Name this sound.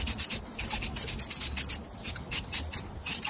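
spray paint can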